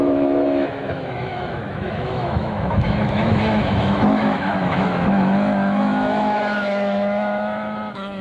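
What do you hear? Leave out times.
Rally car engines at high revs as the cars drive flat out along the stage, the pitch climbing and dropping with gear changes and lifts off the throttle.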